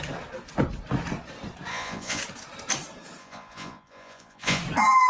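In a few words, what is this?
squeeze toy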